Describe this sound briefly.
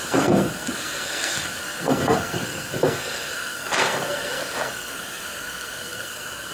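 Handling knocks on a kayak's plastic deck and mounting boards.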